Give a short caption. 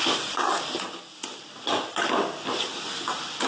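Steel spatula scraping and clinking against a steel kadai while stirring cubed bottle gourd in masala.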